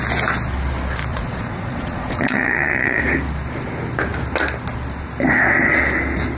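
A person breathing slowly and audibly, two breaths about three seconds apart, each under a second long, with a few faint clicks in between.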